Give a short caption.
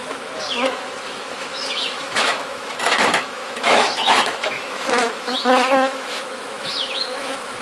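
Honeybees buzzing in a dense cloud around opened hives: a steady, even hum.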